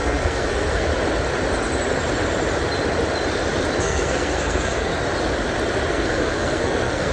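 Steady rush of river current flowing, an even, unbroken noise. A brief faint high trill comes about three and a half seconds in.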